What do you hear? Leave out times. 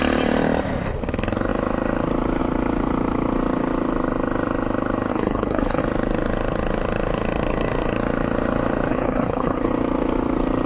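Three-wheeled ATV engine running steadily while riding across a dirt lot.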